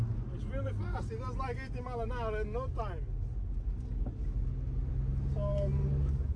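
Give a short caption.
VW Caddy's swapped-in 1.9 TDI PD150 four-cylinder diesel heard from inside the cab, pulling hard.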